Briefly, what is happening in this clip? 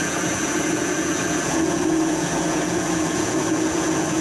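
Metal lathe running and turning a metal shaft between chuck and live centre, the tool cutting steadily: a constant machine hum with a steady high whine.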